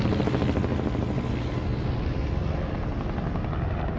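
Two military helicopters flying past, with a steady, rapid chop from their rotor blades.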